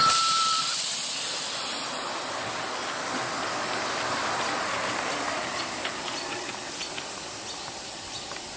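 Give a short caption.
Miniature live-steam locomotive running: a quickening, growing run of exhaust chuffs as it approaches and passes, with birds chirping.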